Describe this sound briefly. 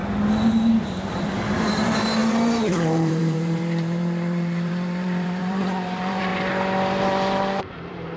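A rally car's engine at full throttle.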